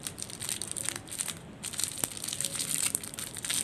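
A small clear plastic wrapper crinkling and crackling as fingers work it open to get a toy ring out. The crackles come irregularly, with a short lull about one and a half seconds in.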